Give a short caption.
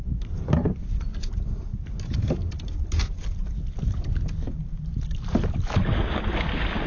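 A big rainbow trout thrashing beside a kayak as it is grabbed by hand: a series of short knocks and water slaps.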